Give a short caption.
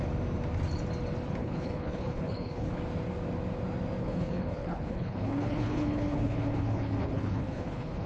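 Volvo B9TL double-decker bus's 9-litre six-cylinder diesel running under way, heard inside from the upper deck, with a steady vacuum-cleaner-like whine over the engine.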